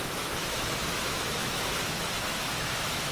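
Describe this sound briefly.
Waterfall's white water rushing in a loud, steady, unbroken noise, heard from right above the falls.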